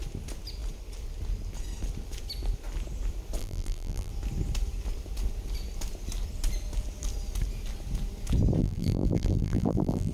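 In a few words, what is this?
footsteps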